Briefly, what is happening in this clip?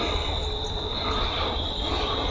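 Steady high-pitched insect chorus ringing on one unbroken note.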